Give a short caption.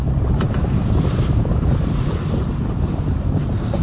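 Steady wind buffeting the microphone aboard a boat at sea: a loud, even low rumble, with the wash of water beneath.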